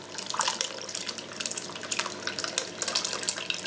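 Thin tomato and red wine sauce poured from a bowl into a clay pot over a piece of pork, splashing and trickling irregularly.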